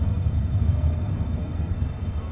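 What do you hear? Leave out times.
Twin-engine jet airliner's engines giving a deep rumble as it climbs away after takeoff, the sound slowly fading.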